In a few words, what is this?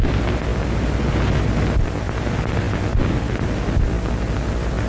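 ship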